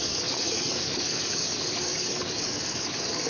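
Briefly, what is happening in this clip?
Steady high-pitched insect chorus over field ambience.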